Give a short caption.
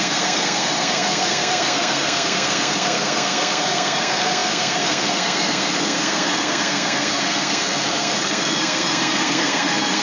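Steady rushing noise like moving air or a running fan, with a wavering hum in it.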